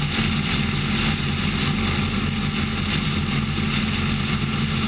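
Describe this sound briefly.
Motorcycle engine running steadily at highway cruising speed, heard from on the bike, with wind and road noise.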